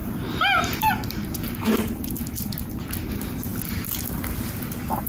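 Capuchin monkey giving two short, high calls, each rising then falling in pitch, a little under half a second in, followed by a single soft click; otherwise quiet.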